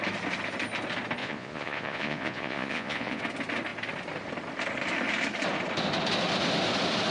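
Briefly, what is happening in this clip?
An Usarya stone picker and its tractor running.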